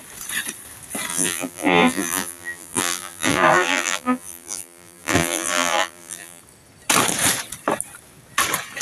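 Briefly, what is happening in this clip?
An oil palm pruning chisel (dodos) on a long wooden pole chopping into the bases of palm fronds.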